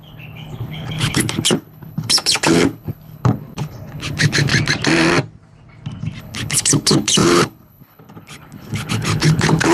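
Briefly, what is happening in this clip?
Ozito cordless impact driver driving long screws into wood.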